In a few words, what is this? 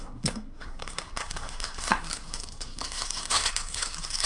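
plastic wrap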